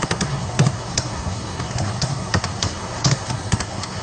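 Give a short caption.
Typing on a computer keyboard.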